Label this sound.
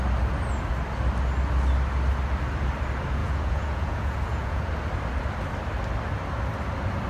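ambient noise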